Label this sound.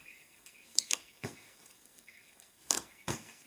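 slime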